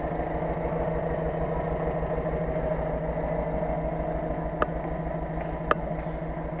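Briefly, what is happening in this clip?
UAZ-469 engine running steadily at an even pace.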